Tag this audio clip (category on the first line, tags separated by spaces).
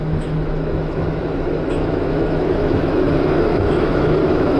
Sound effects > Vehicles
transportation tramway vehicle